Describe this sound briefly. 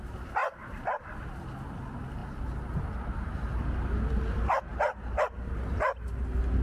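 Dog barking excitedly as it runs beside an accelerating electric bike.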